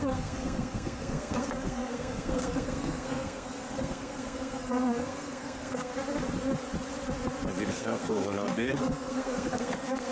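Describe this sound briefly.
Steady buzzing hum of a large open colony of Carniolan honeybees, with a few sharp clicks and knocks as hive frames are handled.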